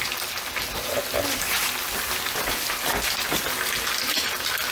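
Thai red curry simmering in a skillet on the stove: a soft, steady sizzle and bubbling with faint pops, and a couple of light clicks a few seconds in.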